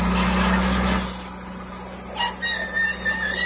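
Diesel engine of a JCB backhoe loader running while it digs and loads soil. The engine is louder for about the first second, then drops lower. A thin, faint high squeal runs through the second half.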